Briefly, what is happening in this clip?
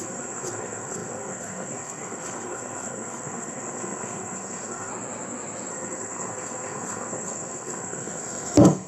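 Steady high-pitched cricket trill over faint room hiss.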